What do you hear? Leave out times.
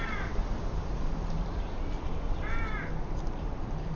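A crow cawing: about eight harsh caws, in short runs of two or three with pauses between.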